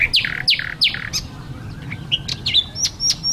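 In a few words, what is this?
nightingale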